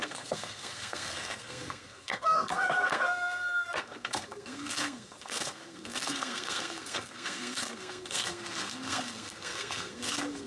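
A cleaver chopping leafy greens on a wooden board, in steady strokes about one and a half a second from about four seconds in. A rooster crows once about two seconds in.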